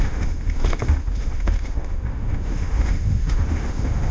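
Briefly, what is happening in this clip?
Wind buffeting a helmet-mounted action camera's microphone on a mountain bike descent, as a steady low rumble. Mountain bike tyres roll over dirt and rocks, and the bike rattles and knocks over bumps.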